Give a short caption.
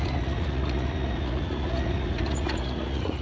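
Honda Pioneer 1000 side-by-side's parallel-twin engine running steadily at low trail speed.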